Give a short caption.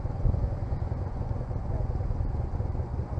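1996 Honda CMX250C Rebel's 234 cc air-cooled parallel-twin engine.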